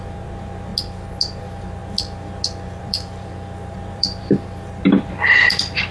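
Computer mouse button clicking, about seven short clicks at irregular half-second gaps, then a couple of dull knocks about five seconds in.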